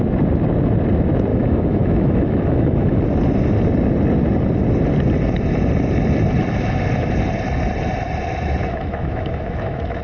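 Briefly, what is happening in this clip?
Mountain bike rolling fast down a gravel track, heard through a bike-mounted GoPro: a steady rush of wind on the microphone with tyre and frame rumble.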